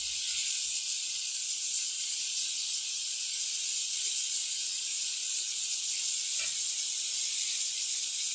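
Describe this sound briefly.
Onions sizzling in oil in a frying pan, with clicks and scrapes of a spatula stirring them.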